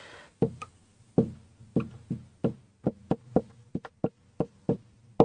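Dry-erase marker tapping and knocking on a whiteboard as it is written with: about fifteen short, sharp taps, irregularly spaced at roughly three a second, beginning about half a second in.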